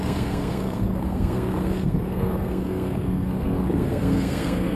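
Motorboat engine running steadily with a low hum, with wind buffeting the microphone.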